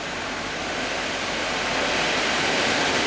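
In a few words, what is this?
freight train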